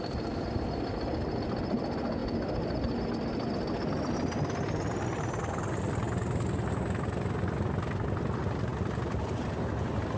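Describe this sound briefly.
A pair of Class 20 diesel locomotives running under power.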